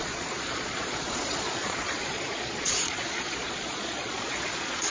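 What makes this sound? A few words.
stream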